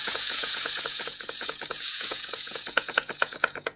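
Small mixed seeds being shaken out of a folded paper packet: a fast run of light ticks and rattles. The ticks grow louder near the end.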